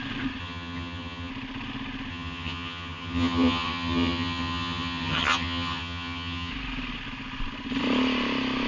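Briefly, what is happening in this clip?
Off-road motorcycle engine idling steadily.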